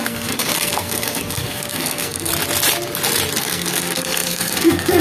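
Clear plastic wrapping bag crinkling in irregular crackles as hands handle it and pull it open.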